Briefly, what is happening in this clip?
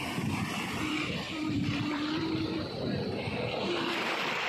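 Sea surf breaking and washing up onto the shore.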